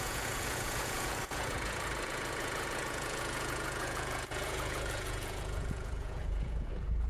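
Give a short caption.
Audi A4 B7's 2.0-litre turbocharged four-cylinder petrol engine (BWE) held at high revs and running stably.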